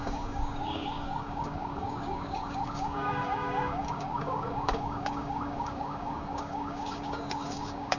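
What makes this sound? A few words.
siren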